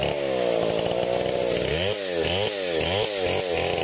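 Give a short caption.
STIHL 070 two-stroke chainsaw under load, ripping lengthwise along a coconut trunk. The engine runs loud and steady, its pitch wavering up and down as the bar is worked along the cut.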